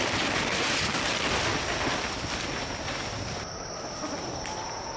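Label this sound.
impacts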